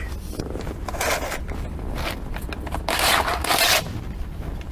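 Fish tape being pulled out of its reel in short scraping pulls with small clicks: one about a second in, a longer one from about three to four seconds in, and a brief one near the end.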